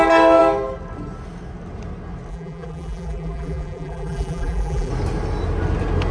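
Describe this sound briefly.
Locomotive air horn sounding three blasts.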